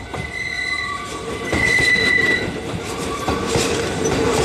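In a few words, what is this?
train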